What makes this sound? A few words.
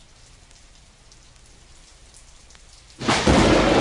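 thunderstorm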